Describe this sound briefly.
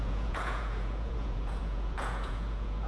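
Table tennis ball clicking off bats and bouncing on the table in short rallies, in scattered groups of sharp hits, over a steady low hum.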